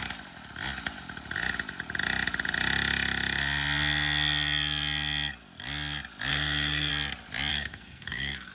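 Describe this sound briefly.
Small 49cc pocket dirt bike engine revving, its pitch rising and falling as the throttle is opened and closed again and again, with short dips between.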